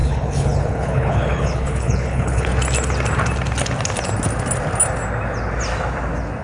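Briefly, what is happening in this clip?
Garden ambience.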